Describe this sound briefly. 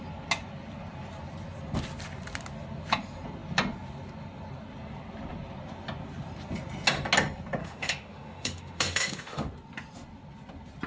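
Metal clinks and knocks of a wrench working the nut of a new ball joint on a car's lower control arm. They come irregularly, a few at a time, over a steady low hum.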